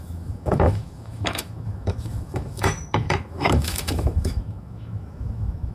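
Irregular knocks and taps on timber and plastic as PVC soffit boards are fitted and fixed to the roof timbers. The sharpest knocks come about half a second in and about two and a half seconds in, with a quicker run of taps around three and a half seconds in.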